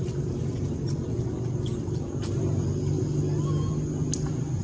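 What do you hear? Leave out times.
Outdoor background sound.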